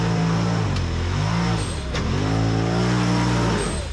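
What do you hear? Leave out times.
Side-by-side UTV engine revving hard and unevenly, its pitch rising and falling with the throttle.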